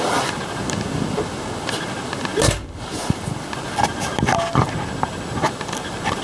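Room tone of a small ferry cabin: a steady background hum with scattered handling clicks. There is a short thump about two and a half seconds in, the loudest sound, and a quick cluster of sharp clicks a little after four seconds.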